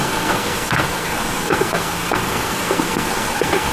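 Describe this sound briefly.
Earthenware clay pots clinking and knocking against each other as they are stacked by hand, several short, irregular knocks with a brief ring, over a steady factory hum.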